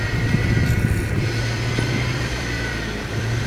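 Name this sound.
truck engine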